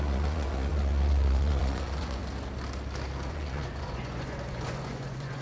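Train-station platform ambience dominated by the steady low hum of a passenger train standing at the platform, with scattered light clicks over it. The hum swells slightly about one and a half seconds in.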